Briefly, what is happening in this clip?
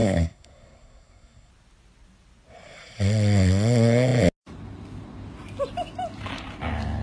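Husky puppy snoring in its sleep.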